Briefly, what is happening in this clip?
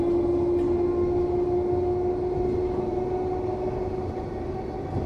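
London Underground 1972 Stock car (car 3262) running, heard from inside the carriage: a steady running noise with a whine that rises slowly in pitch, and wheel-on-rail clatter.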